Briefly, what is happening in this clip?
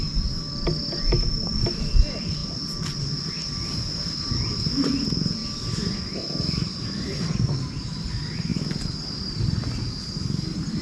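Insects trilling steadily at a high pitch, with soft rubbing and rustling from a hand stroking a cat's fur close to the microphone, and a few faint clicks.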